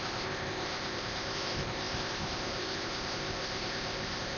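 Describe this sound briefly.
Brushless electric motor and pusher propeller of a Bixler 2 foam RC plane running steadily in flight, heard from the onboard camera with wind rushing over the microphone.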